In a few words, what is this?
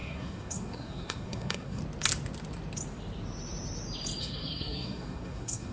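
birdsong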